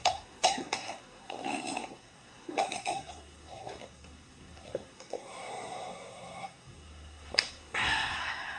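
A man gulping a drink from a mug in a run of short, sharp swallows, then letting out a long breathy sound after the drink, a little under eight seconds in, that fades over about two seconds.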